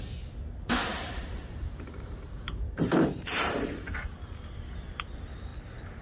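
Air-powered rivet gun setting pop rivets into a truck fender, cycled twice. Each time a short sharp pull is followed by a hiss of air that dies away over about a second.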